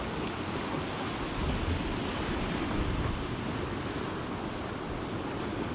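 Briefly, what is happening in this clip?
Sea surf washing steadily against a rocky shore, with wind buffeting the microphone.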